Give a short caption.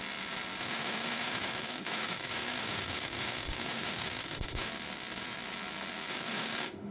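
Electric arc welding on steel.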